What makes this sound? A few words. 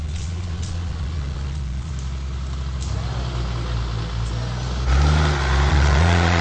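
vehicle engine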